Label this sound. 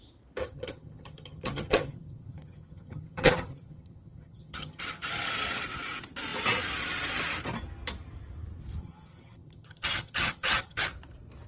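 cordless drill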